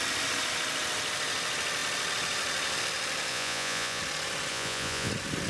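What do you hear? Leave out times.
2008 Ford Edge's 3.5-litre V6 engine running steadily at about 1500 rpm, heard close up in the open engine bay.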